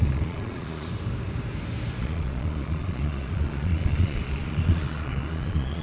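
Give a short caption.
Boeing F-15QA fighter's twin jet engines running and growing louder, with a high turbine whine that climbs a little, holds.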